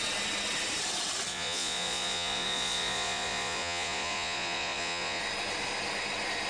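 Zelmer 1500 W electric mincer with its shredder-drum attachment running steadily, its motor whining as it grates carrots into shreds.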